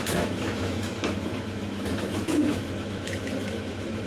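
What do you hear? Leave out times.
Crinkling of a plastic bag of Tide washing powder and small knocks of containers being handled.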